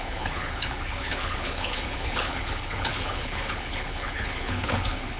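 Soup bubbling at a simmer in a steel stockpot, with a ladle stirring through it and knocking against the pot about four and a half seconds in.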